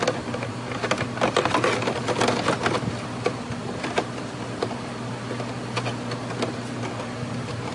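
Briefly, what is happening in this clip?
Hard plastic fender-well parts of a C5 Corvette being handled, scraped and pressed into place by hand.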